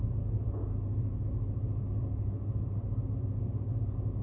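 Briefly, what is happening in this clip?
Steady low background hum.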